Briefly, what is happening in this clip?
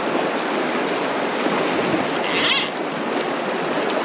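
Fast river water rushing over a rocky bed: a steady hiss.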